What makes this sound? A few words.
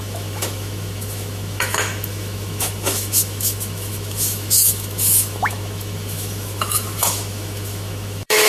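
blender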